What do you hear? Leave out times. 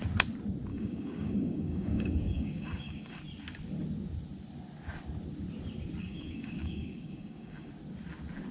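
Footsteps through grass and handling noise as an angler works a baitcasting rod and reel along a pond bank, with scattered sharp clicks and a few low knocks. A steady high-pitched hum runs underneath.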